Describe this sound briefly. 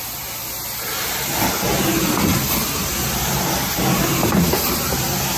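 Carpet-cleaning extraction wand and hose hissing under strong vacuum suction.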